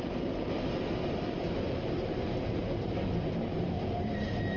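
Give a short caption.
MGB GT V8 race car's V8 engine heard from inside the cabin, running hard at high revs.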